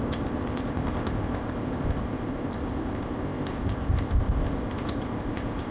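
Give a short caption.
Chewing cooked lobster meat and cracking and peeling the lobster's shell by hand, giving scattered crisp clicks and crackles over a faint steady hum.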